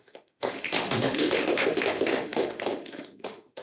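Audience applauding, a dense patter of many hand claps that starts about half a second in and dies away near the end.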